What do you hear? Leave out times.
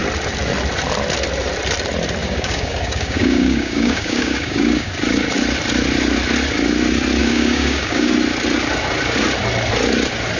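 Dirt bike engine running while being ridden, its revs rising and falling unevenly as the throttle is worked.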